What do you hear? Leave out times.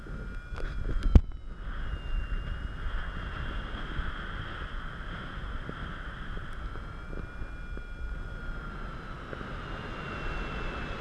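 Wind buffeting a GoPro Hero 3's microphone in paragliding flight, a steady low rumble, with a faint whistling tone that wavers slowly in pitch.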